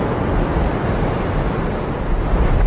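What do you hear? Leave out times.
Fast river at high water, a steady rush of water.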